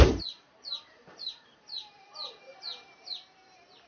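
Backyard chickens calling after a fight: a brief loud rush of noise at the start, then a run of about eight short, high chirps, each sliding down in pitch, about two to three a second, with faint lower clucking beneath.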